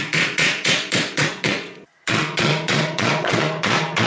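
A hammer tapping a folded-over Band-It strap buckle tab flat, a rapid run of sharp metallic strikes, about five a second, each with a short ring. The strikes pause briefly about two seconds in, then resume.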